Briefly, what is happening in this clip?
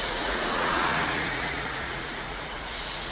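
Diesel railcar engine running.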